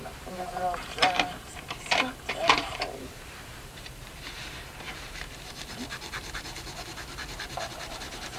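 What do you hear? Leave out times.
Soft scratching and rubbing of a pencil and hands working over watercolour paper, with scattered small ticks.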